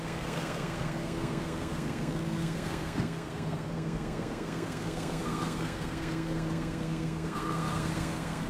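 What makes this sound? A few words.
boat engine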